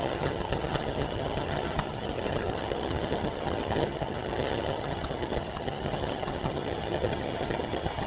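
Ground fountain firework spraying sparks: a steady fizzing crackle made of many tiny pops.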